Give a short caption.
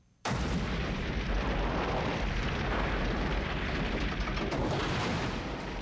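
Car wreck exploding and burning.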